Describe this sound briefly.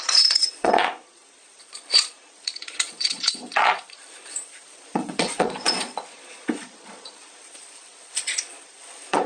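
Steel parts of a Metabo Futuro keyless drill chuck being turned and pulled apart by hand.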